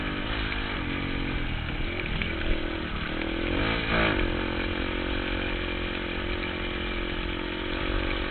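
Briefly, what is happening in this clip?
Dirt bike engine under way.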